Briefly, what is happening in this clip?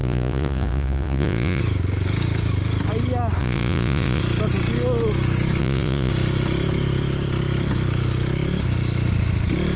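Dirt bike engine running steadily at low speed while the bike is ridden through grass and undergrowth, its note shifting a couple of times. A person's voice is heard briefly over it a few times.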